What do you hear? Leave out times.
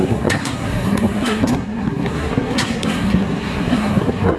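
An engine running at a steady pitch, with wind buffeting the microphone and scattered clicks and knocks over it.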